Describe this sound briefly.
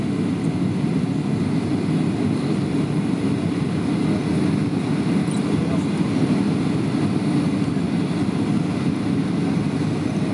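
Steady cabin noise of a Boeing 737-700 on final approach: its CFM56-7B engines and the airflow past the fuselage, heard from inside the cabin as an even, deep roar.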